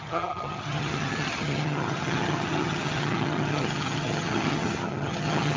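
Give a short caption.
Engines of several 1980s full-size demolition derby cars running and revving hard as the cars push and crash on the dirt floor, rising and falling in pitch, with crowd voices mixed in.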